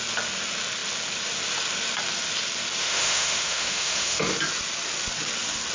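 Quinoa and a tomato-and-pea base sizzling steadily in a stainless steel pan as they are stirred with a metal spoon. The spoon clicks against the pan a few times, loudest about two thirds of the way through.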